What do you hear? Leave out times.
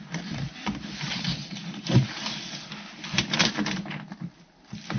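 Irregular knocks, taps and rustling of hands working with tools and materials at close range, with no steady rhythm.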